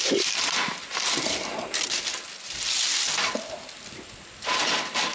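Dry leaves and brush crunching and rustling in several separate bursts as someone handles a stick and a wire-mesh cage trap on the leaf-littered ground.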